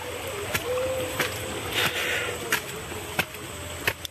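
Footsteps walking on a dirt path, a sharp step about every two-thirds of a second, over a steady background hiss.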